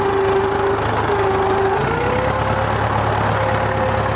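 David Brown 880 tractor's diesel engine running, with a steady whine over the engine hum. About two seconds in the whine steps up in pitch and the low hum gets stronger.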